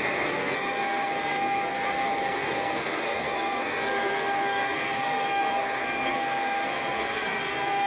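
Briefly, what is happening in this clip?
A 1530 CNC wood router running steadily: even machine noise with a steady high whine over it.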